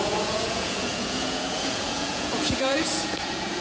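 Steady hum of an Underground station passageway, with faint snatches of distant speech and a sharp click near the end.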